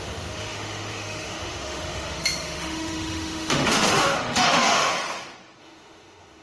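Double-layer roll forming machine running with a steady motor hum, then about four seconds in two loud bursts of metallic clatter from the thin red steel roofing panel as it leaves the rollers and comes down. After that the machine stops, leaving only a faint low hum.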